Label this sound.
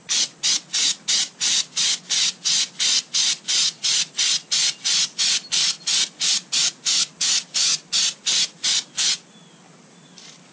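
spray can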